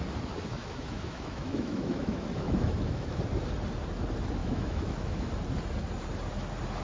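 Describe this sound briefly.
Water splashing and rushing as a 4x4 pickup's front tyre drives through a shallow flooded track, picked up close by a camera mounted beside the wheel.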